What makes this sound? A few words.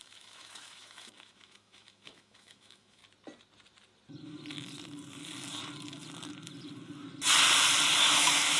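frying meat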